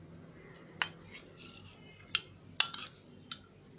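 Steel spoon clinking lightly against a ceramic bowl, several separate clinks with a short ring.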